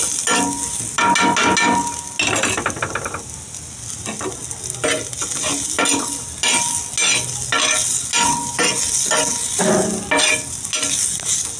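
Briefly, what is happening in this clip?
Spatula scraping and stirring diced potatoes and vegetables in a wok, in quick repeated strokes over a steady sizzle of hot oil.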